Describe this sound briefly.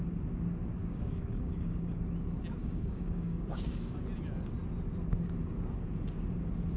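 Steady low engine drone from harbour traffic.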